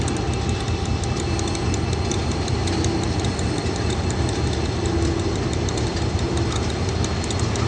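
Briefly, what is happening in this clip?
KiwiRail DX class diesel-electric locomotive idling with a steady low rumble as it is turned on a railway turntable.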